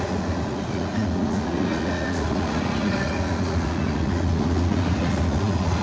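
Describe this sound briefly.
Double-stack intermodal container train rolling past close by: a steady, loud rumble of the well cars' wheels on the rails.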